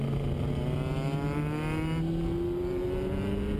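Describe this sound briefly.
Motorcycle engine heard from onboard under hard acceleration, its pitch climbing through the revs and dropping briefly at gear changes, with steady wind rush over the rider.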